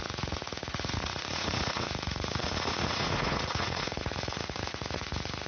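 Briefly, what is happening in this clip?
MIG welding arc on thin plate, shielded with argon gas, from a Multipro MIG/MAG 250 welder set at about 75 amps.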